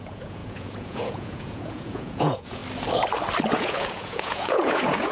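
Shallow muddy water splashing and sloshing as a person wades and works his hands through it, quieter at first, with a sharp splash near the middle and busier splashing after it.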